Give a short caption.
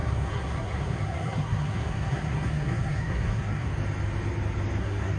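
Diesel semi-truck engines idling with a steady low drone.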